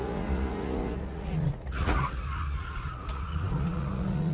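Honda Civic's VTEC four-cylinder engine heard from inside the cabin, held at high revs, then dropping as the car slows for a bend about one and a half seconds in, with a short burst of tyre noise around two seconds. The revs climb back up a little before four seconds and hold steady.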